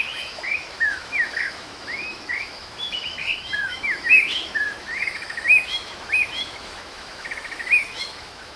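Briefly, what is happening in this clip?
Birds chirping: many short, overlapping calls.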